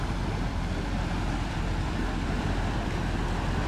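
Wind buffeting the microphone over a steady wash of lakeside water noise.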